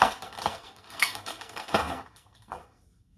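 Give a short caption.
Clear plastic packaging crinkling and crackling in the hands as a figure is taken out of its bag, with several sharp crackles.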